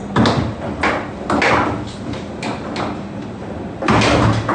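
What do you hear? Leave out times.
Foosball table in play: irregular sharp clacks and knocks of the ball being struck by the rod figures and rods hitting the table, with several much louder bangs of hard shots.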